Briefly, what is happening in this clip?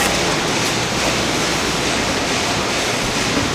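Steady running noise of packing-line machinery and conveyors, with three brief louder, hissier surges spread through the stretch.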